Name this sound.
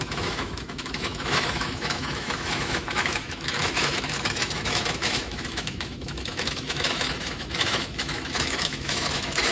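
plastic bag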